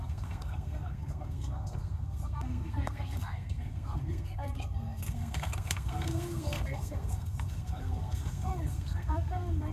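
Steady low rumble inside a train passenger car, with people talking indistinctly over it and a few small knocks.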